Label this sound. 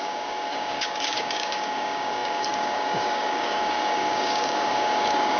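cutlery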